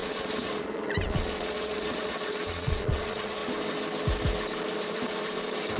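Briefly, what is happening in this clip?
Semi-trailer landing gear being hand-cranked up after coupling: a steady mechanical grinding and rattling from the crank and its gearbox, with a steady hum underneath.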